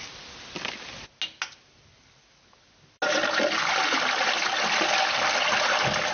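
Toilet flushing: water rushing into the bowl, starting suddenly about two and a half seconds in and cut off abruptly near the end. Earlier, two sharp clicks.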